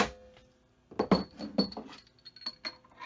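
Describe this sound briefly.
A mallet tapping a 6061-T6511 aluminium bar down into aluminium soft jaws in a machine vise to seat it.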